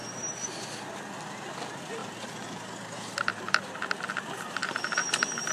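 Night street ambience: a steady traffic hum with indistinct voices. A faint high wavering whistle sounds twice, for about a second each, near the start and near the end, and a run of light clicks and taps comes in the second half.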